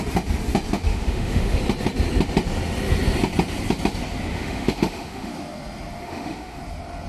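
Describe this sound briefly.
Nagoya Municipal Subway 3050 series electric train pulling out and accelerating: its traction motor whine rises in pitch while the wheels clack over the rail joints.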